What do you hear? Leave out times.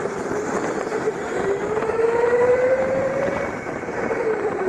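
Go-kart motor running at full pace around an indoor track.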